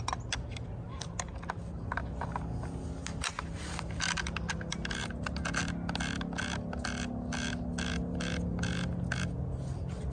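Savage 64 takedown .22 rifle being handled and worked by hand: scattered sharp metal clicks, then a regular run of short scraping strokes about three a second from about three and a half seconds in until near the end.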